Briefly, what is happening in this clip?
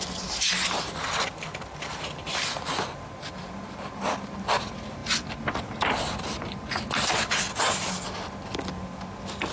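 Pages of a book being handled and turned by hand, with irregular soft paper rustles and brushing swishes and a few small taps.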